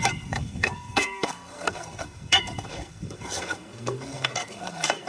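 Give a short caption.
Metal spatula stirring thick chili curry paste in an aluminium pot, scraping round it and striking its side in a string of ringing metallic clinks. The paste frying with a low sizzle underneath.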